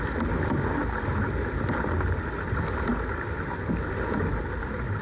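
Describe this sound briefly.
Sea kayak being paddled through rough, wind-driven chop: a steady rush of wind and water.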